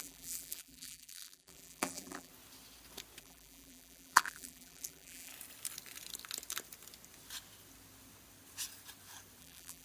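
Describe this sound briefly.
Hard plastic capsule containers handled and opened by hand: a few sharp plastic clicks and taps with softer rustling between them as loose sprinkles and beads are tipped out.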